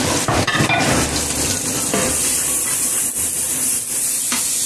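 Freshly added ground spices and onion masala sizzling in oil in a nonstick frying pan while a wooden spoon stirs and scrapes through it, with a few light knocks of the spoon.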